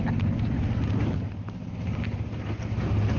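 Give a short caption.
The engine of a small open taxi running as it drives.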